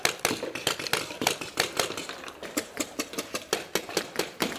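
Paintball marker firing a rapid string of sharp shots, about four to five a second.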